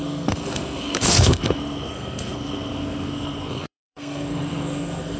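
Steady machine hum of a kitchen appliance or fan. A click sounds just under half a second in, then a brief thump a little over half a second in, the loudest moment. The sound cuts out for a split second at an edit about three and a half seconds in.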